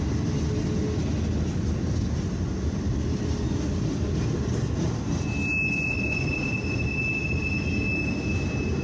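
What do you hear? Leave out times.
Freight train cars rolling past.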